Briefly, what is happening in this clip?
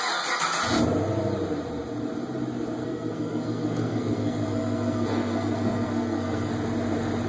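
A 2011 Camaro SS's 6.2-litre V8 with a Flowmaster exhaust being remote-started.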